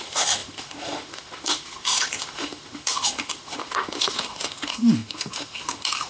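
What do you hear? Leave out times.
Close-up crunching and chewing of crispy fried adobo chicken feet and dynamite rolls.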